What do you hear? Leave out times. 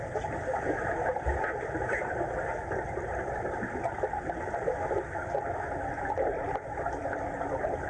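Muffled underwater sound of a swimming pool, heard through a camera lying on the pool floor: a steady rushing hiss with faint scattered clicks and knocks.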